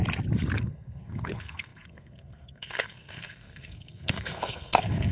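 Shallow seawater sloshing and trickling as hands move through it around coral rocks, with scattered small splashes. A quieter stretch comes in the middle, and the water noise grows louder near the end.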